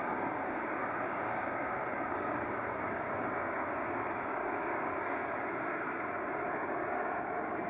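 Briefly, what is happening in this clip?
The four GEnx turbofan engines of a Boeing 747-8 running with steady jet noise.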